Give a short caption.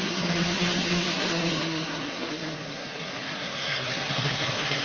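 N scale model train running past: a steady whir of the small motor and the wheels rolling on the track.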